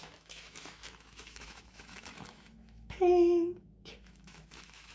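Small plastic zip-lock bags of diamond painting drills crinkling faintly as they are handled.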